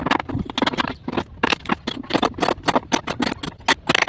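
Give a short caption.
Wooden boards knocked and clattering as they are handled.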